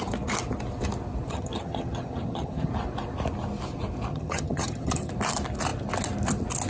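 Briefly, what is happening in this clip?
Domestic rabbit crunching raw baby carrots.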